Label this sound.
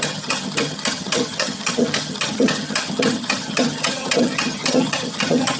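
stationary engine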